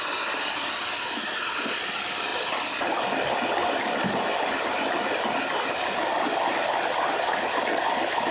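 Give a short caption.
Electric hand mixer running steadily, its beaters churning a large bowl of liquid egg with a wet, hissing swish.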